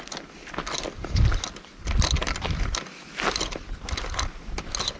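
Footsteps crunching over dry grass and sandy dirt at a slow walking pace, a step roughly every two-thirds of a second, some landing with a low thud.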